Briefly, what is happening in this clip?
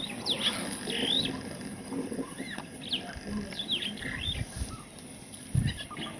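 Outdoor bush ambience: birds chirping and calling in many short notes that rise and fall, over a steady high hiss.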